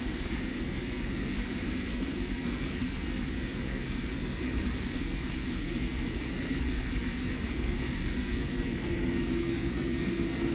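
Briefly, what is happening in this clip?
Steady cabin noise aboard a Boeing 787-8 airliner.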